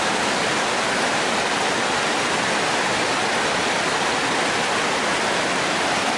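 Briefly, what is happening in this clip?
Creek water rushing steadily over a shallow rocky riffle and a low dam's spillway, an even hiss of moving water.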